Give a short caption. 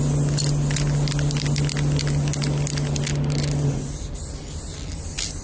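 Aerosol spray-paint can hissing.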